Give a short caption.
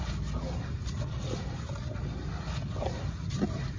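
Shovel and hand scoop scraping through gravel and wet, red-tinted cement slurry in repeated strokes while the mix is stirred, over a steady low rumble.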